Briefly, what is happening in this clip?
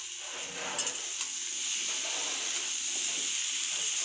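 Potato cubes and pumpkin pieces sizzling in hot oil in a metal kadhai, while a metal spatula scrapes and knocks against the pan as they are stirred.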